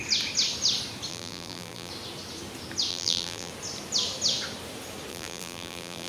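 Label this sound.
bird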